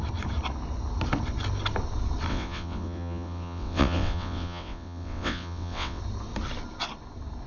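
Kitchen knife slicing a tomato held over a plate, with scattered sharp taps as the blade and pieces hit the plate; the loudest tap comes about four seconds in.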